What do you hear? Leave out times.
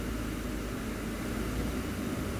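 VDL DB300 double-decker bus heard from the upper deck.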